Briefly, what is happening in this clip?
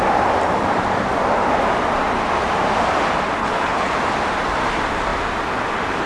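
Boeing 777 jet airliner landing.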